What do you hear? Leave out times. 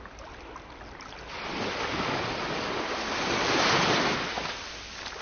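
Sea waves washing, the noise swelling and falling back.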